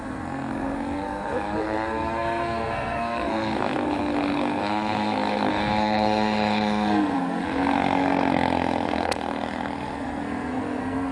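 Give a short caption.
The 50cc petrol engine of a radio-controlled Extra 330 model aeroplane running in flight overhead.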